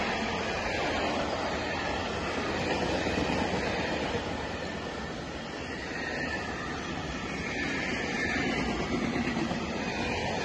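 Intermodal freight train's container and trailer wagons rolling past at speed: a loud, steady rush of wheel and rail noise that eases slightly midway and swells again.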